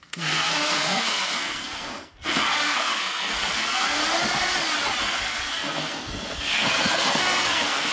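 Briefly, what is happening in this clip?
Handheld electric paddle mixer churning wet concrete in a plastic tub.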